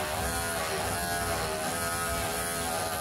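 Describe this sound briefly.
Electric pet clippers buzzing steadily as they shave through a Persian cat's thick, dry coat, the pitch wavering slightly.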